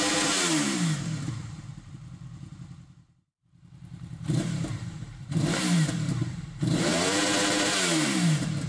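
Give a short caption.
Honda VFR800X Crossrunner's V4 engine revved in quick repeated throttle blips, each rising sharply and falling back toward idle, through a Dominator ST slip-on silencer.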